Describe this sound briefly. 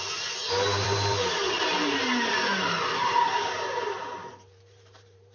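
Table saw running.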